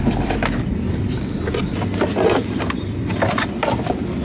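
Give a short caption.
Scattered light clicks and knocks of a socket tool working the 10 mm nuts and of the plastic engine cover being handled and lifted off, over a low steady hum.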